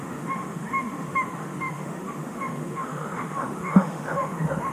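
Distant animal calls: short, repeated pitched notes at about two a second. A single sharp knock about four seconds in is the loudest sound.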